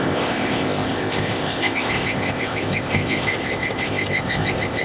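Steady rushing outdoor background noise, with a rapid run of short high chirps, about five a second, from a small animal starting about two seconds in.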